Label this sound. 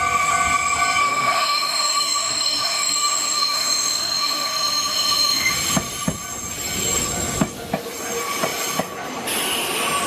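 level crossing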